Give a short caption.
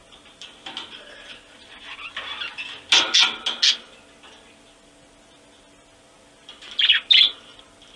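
Macaws calling: harsh squawks come at irregular intervals.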